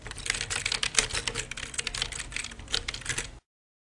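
Rapid typing on a keyboard: a dense run of key clicks that stops suddenly about three and a half seconds in.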